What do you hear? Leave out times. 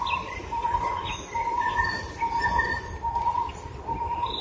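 Birds calling.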